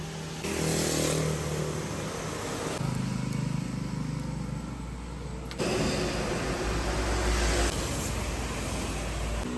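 Road traffic: motor vehicle engines running and passing, a steady low rumble that shifts suddenly about five and a half seconds in and again near the end.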